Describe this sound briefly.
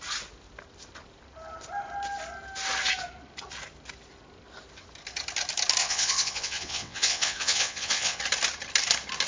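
A rag whipped and shaken while a Belgian Malinois puppy lunges and tugs at it on concrete.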